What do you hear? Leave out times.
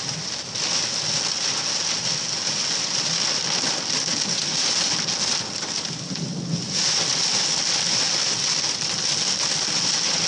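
Hail and heavy rain drumming on a vehicle's roof and windows, heard from inside as a dense, steady clatter of many small hits.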